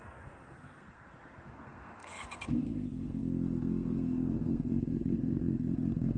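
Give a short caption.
Honda CB650F inline-four motorcycle engine with a 2-inch carbon slip-on exhaust.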